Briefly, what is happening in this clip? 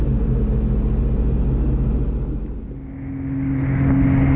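Boat engines running steadily under way, a low drone with rushing water and wind, heard across several cuts.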